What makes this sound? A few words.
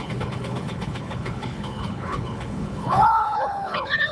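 prize wheel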